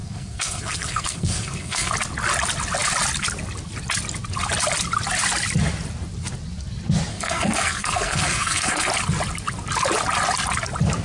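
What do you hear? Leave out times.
Hands splashing and sloshing in a shallow stream, washing food, in many irregular bursts, with water trickling and dripping.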